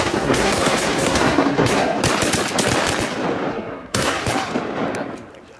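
A volley of shotgun fire from several hunters: rapid overlapping shots for about four seconds, then a second burst a little after four seconds in that trails off.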